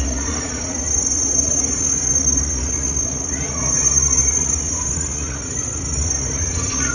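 Steady high-pitched insect drone, with a low rumble underneath.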